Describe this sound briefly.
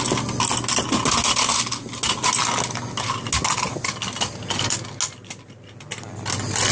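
A cockatoo knocking a plastic toy truck about on the floor: a long run of light, irregular clattering, clicking and rattling.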